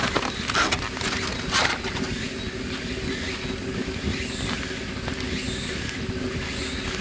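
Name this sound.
aluminium foil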